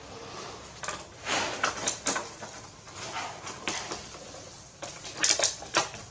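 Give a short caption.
Baby macaque chewing and biting strawberries, with wet, crackly munching and lip-smacking close to the microphone in two bouts.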